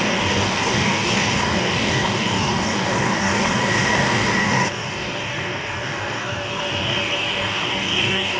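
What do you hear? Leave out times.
Fairchild Republic A-10 Thunderbolt II's twin General Electric TF34 turbofan engines running steadily on the ground, a jet whine carrying a high thin tone.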